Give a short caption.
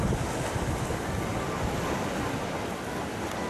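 Sea surf breaking and washing over a pebble beach, a steady rushing noise, with wind rumbling on the microphone.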